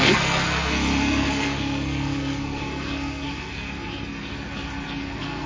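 A steady, low engine hum, like a motor vehicle running in the background. It swells about half a second in and fades slightly over the last few seconds.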